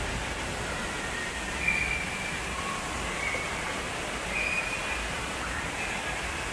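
Steady rushing of water pouring down a water slide's channel, blended with the constant water noise of an indoor water park hall.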